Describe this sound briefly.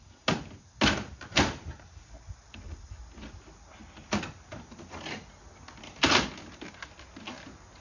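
Irregular knocks and bangs of demolition work, siding and boards being pried and knocked loose. About ten sharp blows, a couple of them in quick pairs.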